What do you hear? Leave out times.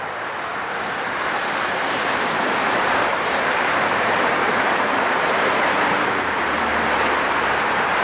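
Steady city road traffic noise beside a tram and rail line.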